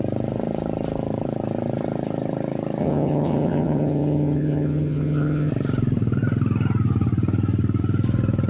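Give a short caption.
Motorcycles heavily loaded with oil palm fruit bunches running at low speed on a muddy dirt track.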